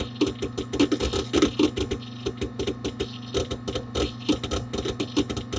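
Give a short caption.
Hard disk drive inside a Dell Dimension 4700 desktop computer clicking and chattering rapidly and irregularly as its heads seek during disk activity, over a steady low hum from the running machine.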